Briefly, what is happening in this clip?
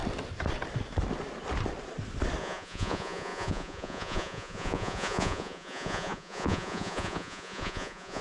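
Hiking boots walking steadily on a rocky, muddy forest trail, in irregular footfalls with a few louder thuds.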